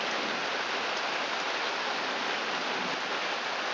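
Pouring rain, a steady even hiss with a few faint drop ticks.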